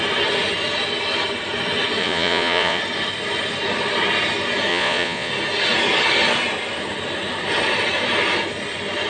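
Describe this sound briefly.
Oxy-fuel gas torch flame hissing steadily as it heats a cast-iron tractor rear axle housing.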